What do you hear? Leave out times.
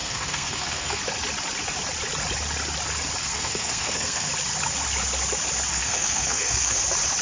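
Outdoor ambience.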